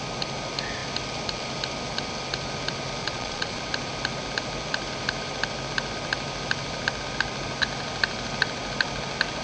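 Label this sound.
hard drive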